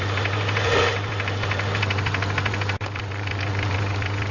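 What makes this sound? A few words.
metal lathe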